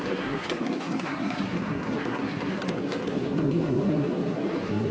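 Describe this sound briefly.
Screechin' Eagle wooden roller coaster train rumbling and clattering over its wooden track, swelling and easing through the turns.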